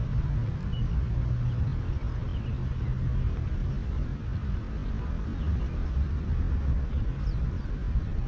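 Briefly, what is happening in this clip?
Low steady engine hum of road traffic.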